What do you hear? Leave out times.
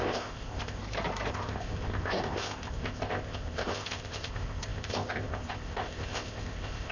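Excavator engine idling steadily, with irregular snaps and clatters of sticks as branches are pulled by hand from a beaver dam in a stream.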